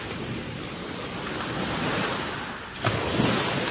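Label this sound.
wind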